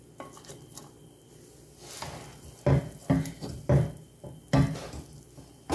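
Plastic spatula stirring and scooping cooked rice in a stone-coated pot. Faint clicks come first, then about five knocks and scrapes of the spatula against the pot in the second half.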